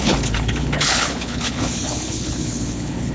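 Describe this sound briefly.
Steel shovel scraping and scooping crushed stone on a heaped truck load, with irregular clattering of stones, over the steady running of the three-wheeled farm truck's small single-cylinder diesel engine.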